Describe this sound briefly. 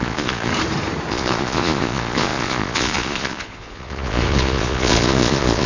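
Potatoes rattling and knocking as they tumble over a powered roller conveyor and along a belt conveyor, over the steady running noise of the handling machinery, with many sharp knocks.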